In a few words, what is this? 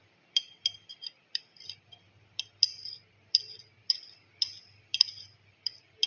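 glass beaker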